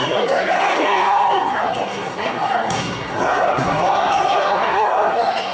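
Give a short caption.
Indoor volleyball rally in a large, echoing gym: players and spectators shouting over one another.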